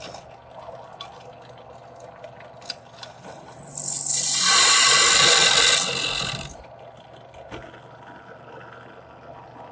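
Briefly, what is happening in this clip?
Drill press running steadily while its bit cuts into a forged steel knife-handle blank.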